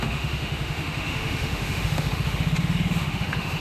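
Engines of a car and a small goods truck running as they pass close by over a level crossing: a steady, evenly pulsing low throb that swells a little about two and a half to three seconds in.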